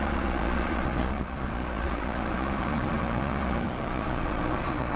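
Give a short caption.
Diesel engine of a 2002 Volvo 730 VHP motor grader idling steadily.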